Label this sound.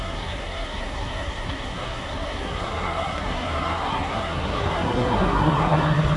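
car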